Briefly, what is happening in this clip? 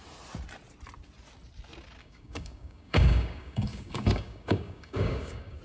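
Thuds and knocks from a car's door and body being handled.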